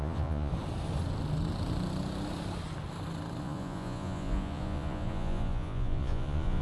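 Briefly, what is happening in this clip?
Road traffic: motor vehicle engines and tyre noise over a steady low rumble.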